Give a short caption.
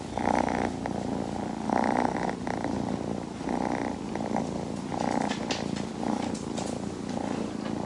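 Kittens purring powerfully close to the microphone, a continuous rumbling purr that swells and eases unevenly.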